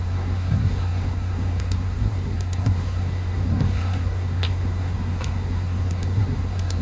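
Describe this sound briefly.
Computer mouse clicks and keyboard key presses, one at a time at irregular intervals, over a steady low hum.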